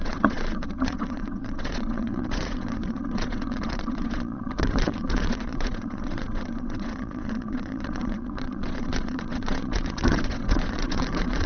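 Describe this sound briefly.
Bicycle riding over a bumpy grass track, its frame and the mounted camera rattling, with steady wind and road noise on the camera microphone.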